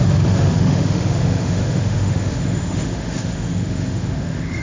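A motor vehicle's engine running in the background as a low steady rumble that slowly fades. There are a few faint clicks and a short high chirp near the end.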